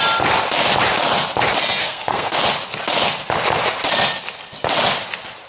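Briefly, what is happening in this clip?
Strings of rapid handgun shots at a practical shooting stage, with steel targets ringing with a clang when hit.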